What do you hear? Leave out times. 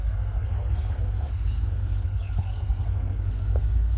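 A steady high insect drone with repeated short bird chirps, over a constant low rumble.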